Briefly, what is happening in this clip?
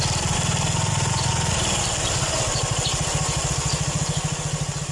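Suzuki Gixxer 155's single-cylinder engine running as the bike rolls slowly, with wind on the microphone.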